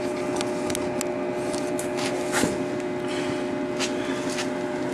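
A steady electrical hum, with a few light clicks and knocks of handling nearby.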